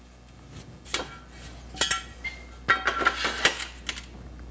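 Square steel tubing being set into a welding jig on a steel table top: scattered metal clinks and knocks, most of them between about two and four seconds in, some ringing briefly.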